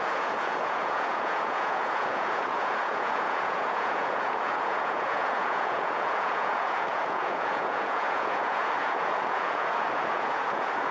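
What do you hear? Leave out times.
Steady roar of tyres, wind and traffic from a car driving at highway speed through a road tunnel, picked up by a camera at the open sunroof.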